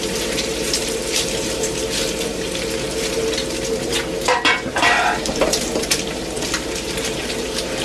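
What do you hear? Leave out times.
Bacon strips sizzling and crackling in a nonstick skillet over a steady hum. Metal tongs click against the pan now and then as the strips are turned.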